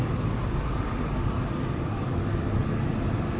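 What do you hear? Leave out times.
Steady rumble of city rail and road traffic.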